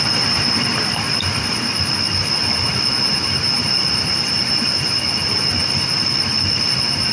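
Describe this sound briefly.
Crickets chirring in a steady, high, even chorus.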